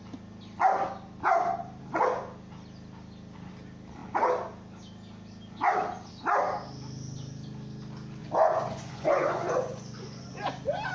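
A dog barking at a goat: three bursts of three sharp barks, each bark about half a second apart. Near the end comes a longer call with wavering pitch.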